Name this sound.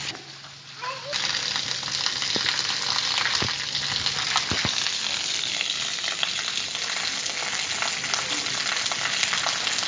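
rain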